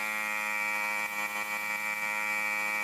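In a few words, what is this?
air compressor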